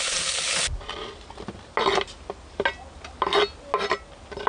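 Pork belly sizzling as it fries in a pot, just starting to burn, which cuts off suddenly about a second in. Then a knife knocks on a wooden chopping board a handful of times at an irregular pace as vegetables are cut.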